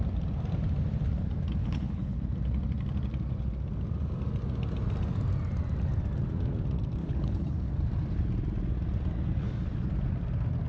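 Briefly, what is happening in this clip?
A procession of motorcycles, many of them V-twin cruisers, riding slowly past one after another. Their engines make a steady low rumble, with a few rising and falling revs.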